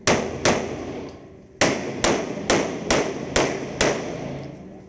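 Eight 9mm pistol shots from a ported Smith & Wesson Performance Center M&P 9, echoing in an indoor range: a quick pair, then after about a second a steady string of six shots roughly half a second apart.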